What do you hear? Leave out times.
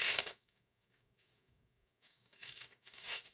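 Dry papery onion skin being peeled and torn off by hand, in irregular short bursts of tearing and rustling.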